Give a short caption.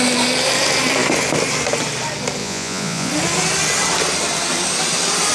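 LEGO 9-volt train motor in the BNSF locomotive whining as the train runs around an oval of plastic track, its pitch wavering up and down again and again.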